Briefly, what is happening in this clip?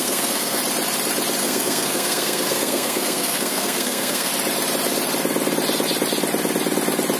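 Engine-driven bench circular saw, its blade modified for ripping fibrous timber, running steadily while planks are fed lengthwise through it.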